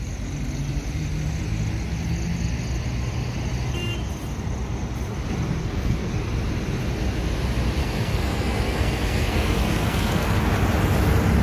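A motor vehicle's engine running amid road and traffic noise, growing louder toward a peak near the end.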